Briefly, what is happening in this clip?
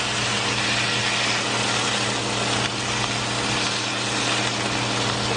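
Marinated pork pieces sizzling steadily in hot oil in a nonstick pan with garlic and onion, stirred now and then with a spatula. A faint steady hum sits under the sizzle.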